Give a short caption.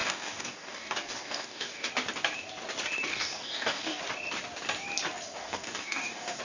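Birds calling.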